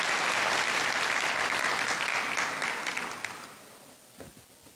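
Audience applauding, the clapping fading out about three and a half seconds in.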